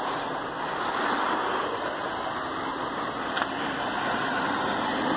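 Road traffic going by, a steady wash of tyre and engine noise that swells toward the end, with one brief click about three seconds in.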